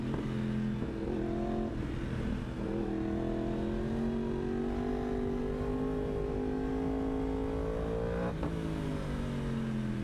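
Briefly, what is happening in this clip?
Yamaha R1 crossplane inline-four sportbike engine under way, its note climbing and falling with the throttle and gear changes.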